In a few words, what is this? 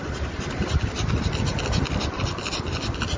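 dog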